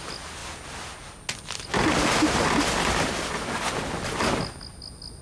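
Bedclothes rustling for about three seconds as a person shifts and sits up on a bed, after a single soft click. Faint cricket chirps repeat quickly at the start and again near the end.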